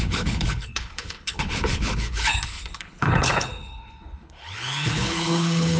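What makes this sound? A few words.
orbital sander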